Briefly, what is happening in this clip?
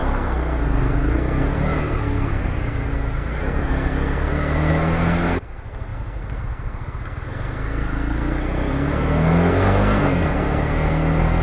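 Honda CBR300R's single-cylinder engine under way, heard from the rider's seat, its pitch repeatedly climbing and dropping as the bike accelerates through the gears and slows again.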